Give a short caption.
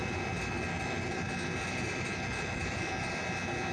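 A steady mechanical hum with several steady tones in it, unchanging in level throughout.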